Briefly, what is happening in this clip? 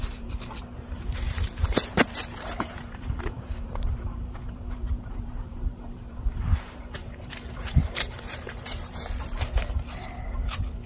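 Irregular crunching and rustling of footsteps and handling on a thin layer of snow over grass, with scattered sharp clicks and knocks, over a faint steady hum.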